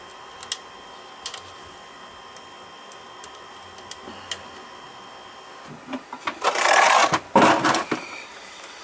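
Camera being handled and moved close to the microphone: two loud rustling scrapes a little past halfway. Before them, a faint steady hum with a few light clicks.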